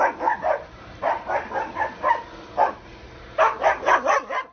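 A dog barking in quick runs of short barks, several a second, with brief pauses between the runs; the barking cuts off abruptly near the end.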